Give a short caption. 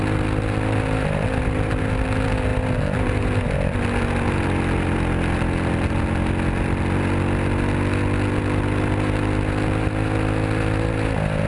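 Winged dirt-track sprint car's engine running hard through a heat race, heard from the cockpit. Its pitch drops and climbs back several times as the throttle is lifted and reapplied for the corners.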